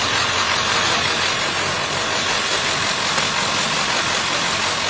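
A vehicle engine idling steadily under a constant hiss, with no distinct events.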